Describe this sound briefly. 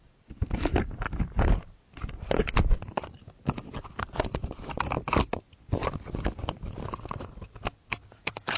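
Radio-controlled truck driving over rough ground.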